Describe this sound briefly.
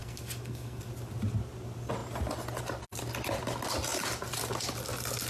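A cardboard trading-card blaster box being torn open by hand: its wrapping and cardboard tear and crinkle.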